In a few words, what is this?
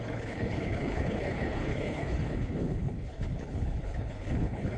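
motorcycle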